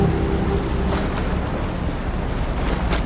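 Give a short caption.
Steady waterside ambience: sea water washing and wind noise, with a few faint short sounds over it.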